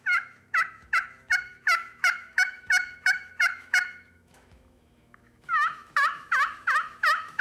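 Pot-style friction turkey call worked with a wooden striker, imitating a hen turkey's yelp: two runs of two-tone notes, each breaking from high to low, about a dozen in the first run and eight more after a short pause. The yelp is a hen's call meaning 'I'm over here, come here'.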